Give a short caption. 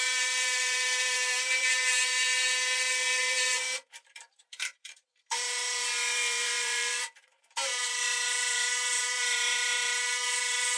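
Electric scroll saw running steadily, its blade cutting a wooden board: an even, high-pitched motor whine over the rasp of the blade.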